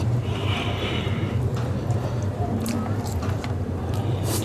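Close-up mouth sounds of chewing a mouthful of chicken biryani, with several wet smacks and clicks, over a steady low hum. A short breathy hiss comes near the start.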